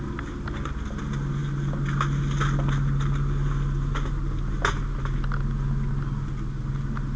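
Brush and debris rustling and snapping, with scattered clicks and knocks from a ground ladder being moved through an overgrown yard; a sharp knock about four and a half seconds in. A steady low hum of running machinery sits under it throughout.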